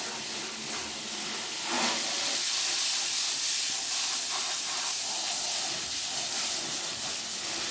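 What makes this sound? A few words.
hose spray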